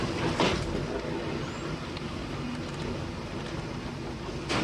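Train running along the track: a steady rumble and rattle of wheels on rail, with sharp clacks over rail joints twice near the start and once near the end.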